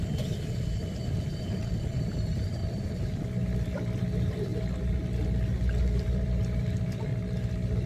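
Low, steady rumble of a fishing boat's engine running, with an even hum coming in about three seconds in.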